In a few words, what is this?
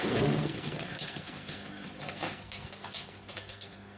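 swing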